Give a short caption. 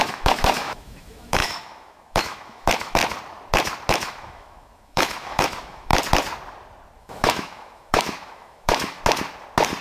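Rapid pistol fire from an IPSC Open-division competition pistol: sharp cracks in quick strings of two to four shots.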